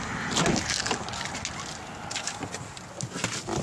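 A 2014 Chrysler 200's front door being opened: one sharp clunk of the latch and handle about two-thirds of a second in, then a few lighter knocks and clicks as someone climbs into the seat.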